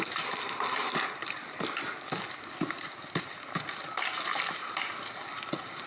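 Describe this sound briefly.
Irregular light clicks and clinks over a faint hiss, a few sharper than the rest.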